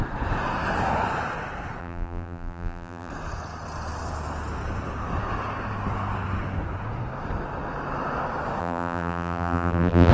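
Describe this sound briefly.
Road traffic passing on the highway.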